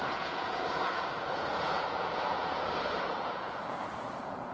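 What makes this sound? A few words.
jet airliner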